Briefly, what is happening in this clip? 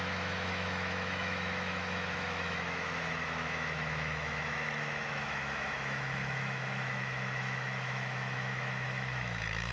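Fiat 315 tractor's diesel engine running under load, pulling a subsoiler about 50 cm deep in the soil.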